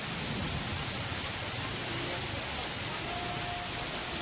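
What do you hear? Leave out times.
Heavy rain pouring steadily onto a street.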